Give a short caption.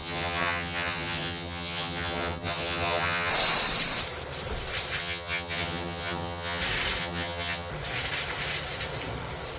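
Aerosol spray can hissing through a straw nozzle, spraying cleaner onto a CPU to wash off excess thermal paste.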